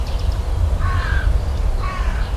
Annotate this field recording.
a morning in spring, at the poplar trees, with field larcs, dun crows, a nightingale and others, (Sony PCM D50, DPA4060)